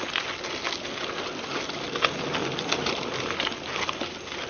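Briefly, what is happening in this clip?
Mountain bike tyres rolling and crunching over a gravel trail.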